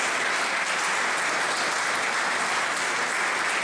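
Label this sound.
applause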